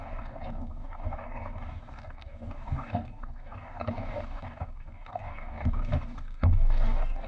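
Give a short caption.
Water lapping and trickling along the hull of a moving kayak, a steady wash with a few dull low thumps now and then.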